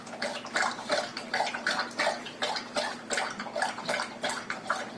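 Siberian husky lapping water from a stainless steel bowl, a steady run of wet laps at about three a second.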